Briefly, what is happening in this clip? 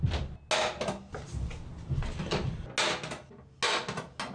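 A Neiko spring-loaded automatic center punch firing against a sheet-steel cabinet panel, marking hole centres.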